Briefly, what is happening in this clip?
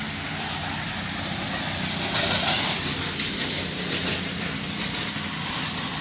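An engine running steadily, a continuous low drone.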